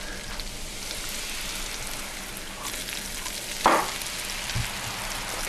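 Baking soda and vinegar fizzing on a tray: a steady crackling hiss of bursting foam bubbles, with a single short knock about four seconds in.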